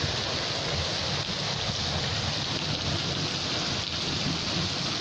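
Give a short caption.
Heavy downpour mixed with hail: a dense, steady hiss of rain and hailstones pelting the ground and nearby surfaces.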